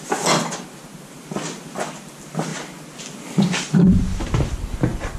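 Workshop handling noises: a string of separate clicks and knocks as tools or parts are picked up and set down. About three and a half seconds in comes a heavier thump followed by a short low rumble.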